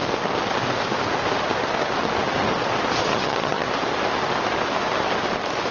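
Heavy rain falling steadily, an even hiss with no letup.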